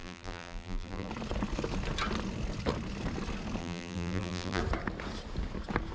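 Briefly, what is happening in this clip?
Mountain bike riding over rough singletrack: a steady rumble of tyres on dirt and roots, with frequent rattles and knocks from the bike.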